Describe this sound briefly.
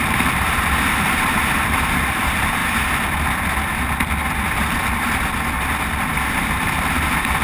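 Steady wind rushing over a camera mounted on a road bike at speed, with rolling tyre and road rumble.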